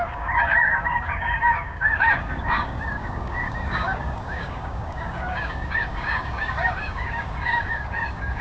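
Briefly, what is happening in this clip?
A large flock of snow geese calling in flight.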